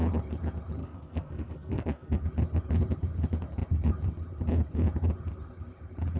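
A light aircraft's engine, heard inside the cabin, giving a low steady drone at reduced power on the approach to land, with irregular crackling and clicking over it, one louder crack about two thirds of the way through.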